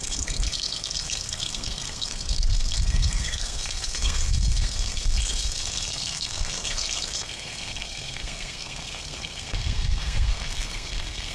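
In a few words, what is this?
frying food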